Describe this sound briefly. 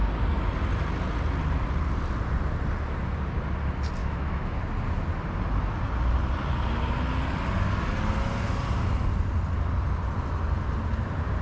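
Car engine noise: a steady rumble.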